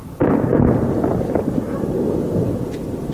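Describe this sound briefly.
Aerial firework shells bursting.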